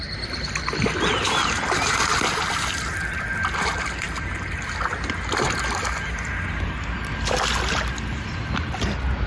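Water sloshing and splashing lightly at the river's edge, with several sharp clicks and knocks scattered through.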